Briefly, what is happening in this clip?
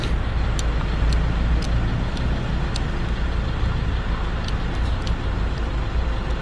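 Road traffic passing on a street.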